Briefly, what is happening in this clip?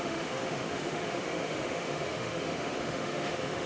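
Corn grinding mill running steadily while it turns corn into grits: a loud, even mechanical drone with a few faint steady hum tones.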